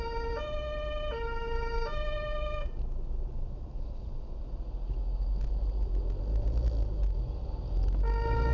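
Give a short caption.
German two-tone emergency siren (Martinshorn) of a medical transport vehicle on a blue-light run, heard from inside the vehicle.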